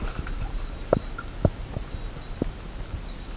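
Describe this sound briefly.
Steady high-pitched drone of insects in a mangrove, with scattered sharp knocks and clicks.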